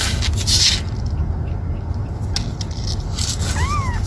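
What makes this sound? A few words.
kitten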